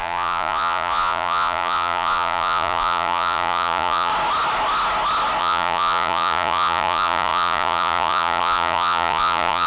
Bucharest, Calea Victorie, Traffic, Sirens
boulevard, traffic, sirens
Bucharest, Romania, 16 November, 22:35